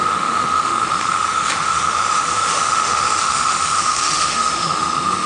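Butter melting in a frying pan over a gas flame, bubbling with a soft, steady sizzle and a few faint crackles. A steady high-pitched whine sits under it.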